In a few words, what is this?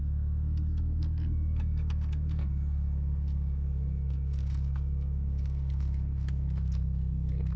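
car engine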